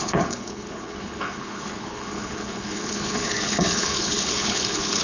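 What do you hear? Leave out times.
Sandwiches sizzling as they are set into a hot, oiled cast-iron skillet.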